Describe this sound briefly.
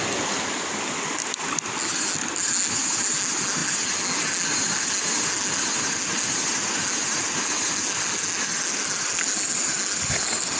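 Shallow river water running fast over rocks: a steady, even rush.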